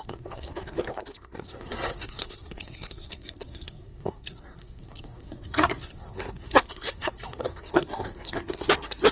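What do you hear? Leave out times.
Close-miked eating sounds: biting and chewing through noodles and sausage, with many quick, irregular crunchy clicks and mouth noises.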